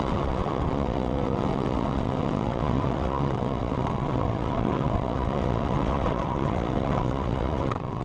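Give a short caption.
Off-road motorcycle engine running steadily under way.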